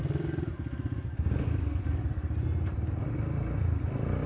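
Yamaha YB125Z's single-cylinder four-stroke engine running through an aftermarket Hayabusa exhaust as the motorcycle pulls away, getting louder about one and a half seconds in.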